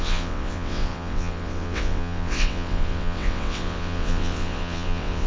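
A person biting into and chewing a fried pie with a crispy crust, giving scattered small crunches and clicks. A steady low hum runs underneath.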